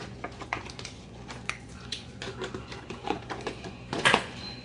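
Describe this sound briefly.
Irregular small clicks and smacks of someone eating sushi by hand.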